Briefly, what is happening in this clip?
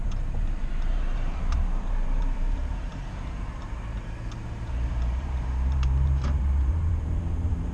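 Honda Civic's 1.4-litre petrol engine running while driving, with road rumble underneath and the engine note shifting up and down with speed.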